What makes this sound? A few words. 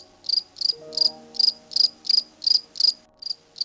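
cricket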